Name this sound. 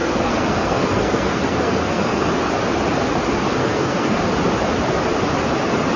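stream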